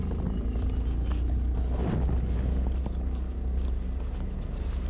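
A Honda Supra motorcycle's single-cylinder four-stroke engine idling steadily, with a brief handling noise about two seconds in.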